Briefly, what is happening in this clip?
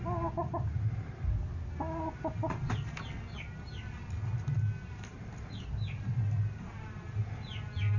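Saigon-cross fighting chickens clucking in a pen.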